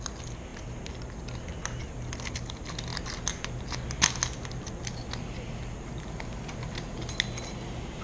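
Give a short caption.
Cheap residential doorknob being forced and turned under stress, its latch and metal parts clicking and rattling now and then.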